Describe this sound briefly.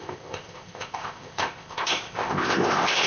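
Hard plastic toy parts being handled and fitted together: the red plastic cage being pressed onto the Roton toy vehicle, with scattered clicks and knocks.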